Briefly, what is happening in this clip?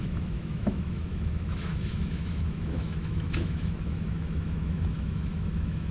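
A steady low hum, with a few sharp knocks and clicks as the parts of a plastic egg incubator are handled and turned over.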